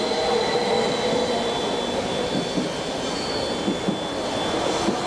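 SBB Stadler FLIRT electric multiple unit rolling past close by: a steady rumble of wheels on rail with a motor whine. In the second half come several paired knocks from the wheels.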